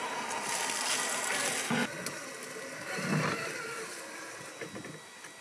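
Axial SCX6 1/6-scale RC crawler working over rock: its electric drive motor and gears running, with tyres and chassis scraping on stone and a sharp knock about one and a half seconds in, then a louder scrape about a second later.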